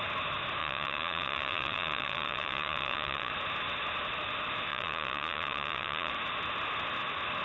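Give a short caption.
Onboard sound of a sport motorcycle ridden at speed on a racetrack: a steady, loud engine drone mixed with rushing noise.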